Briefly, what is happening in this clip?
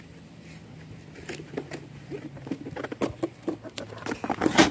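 Rustling, rubbing and tapping against the phone as it is handled and covered.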